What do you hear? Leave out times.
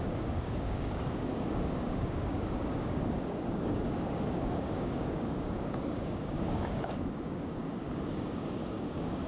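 Steady rush of surf breaking and washing over the rocks, with wind rumbling on the microphone.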